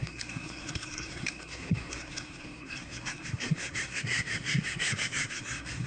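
Foam board being hand-sanded with a long sanding stick: quick, repeated faint rasping strokes. A single sharp tap a little over one and a half seconds in is the loudest sound.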